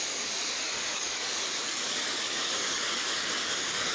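BD-5J micro jet's small Microturbo TRS-18 turbojet running while it taxis: a steady hissing rush with a thin high whine that fades about one and a half seconds in.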